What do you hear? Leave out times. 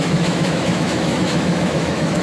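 Palm kernel oil mill machinery running: a loud, steady mechanical drone with continuous rattling and clatter of crushed kernels moving through conveyors and screens.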